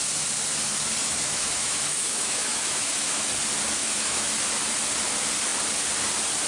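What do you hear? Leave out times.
Christ Genius Vitesse rollover car wash spraying water onto a car.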